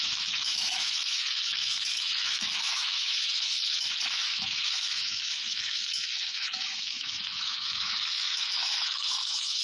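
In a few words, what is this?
frying food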